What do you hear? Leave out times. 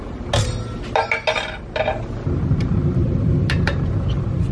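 Metal clinks and light ringing from a steel spring clip being pried off a brake caliper with a screwdriver.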